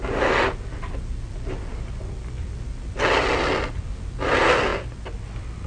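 Steel palette knife smearing thick heavy-body acrylic paint across a canvas: three short scraping strokes, one just after the start and two close together past the middle.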